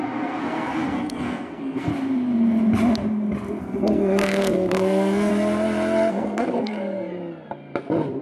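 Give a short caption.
Lamborghini Huracán Super Trofeo's V10 race engine coming into a hairpin, dropping in pitch as it brakes and shifts down, with a few sharp cracks.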